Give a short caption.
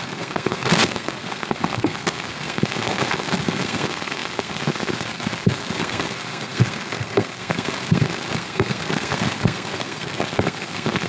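Irregular clicks and taps of a computer mouse and keyboard, some sharp and loud, spaced unevenly.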